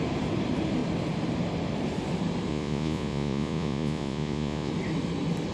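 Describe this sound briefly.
Inside a Montreal Metro MR-63 rubber-tyred subway car: the train's steady low hum and running noise.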